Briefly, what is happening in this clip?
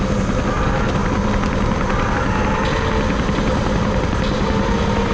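Military helicopter in flight.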